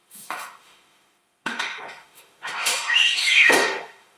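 A spoked motorcycle wheel with its tire being lifted off a metal tire-changer stand and turned over: several separate clunks and knocks of rim and rubber against the stand, the longest and loudest past the middle with a short rubbery squeak.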